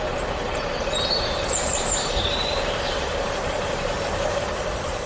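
Small electric motor of a miniature model machine running steadily, a constant hum over a gritty rumble.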